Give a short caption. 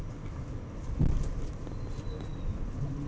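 R46 subway car running.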